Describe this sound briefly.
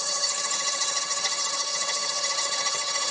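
DIYLILCNC hobby CNC router cutting a cheese follower: its spindle runs steadily with a high whine over a constant hiss of cutting.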